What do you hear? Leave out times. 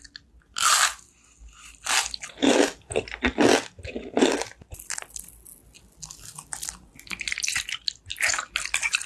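Close-miked biting and chewing of candies and jelly sweets: a long run of sharp, crunchy bites, some quickly repeated, with longer stretches of chewing in between.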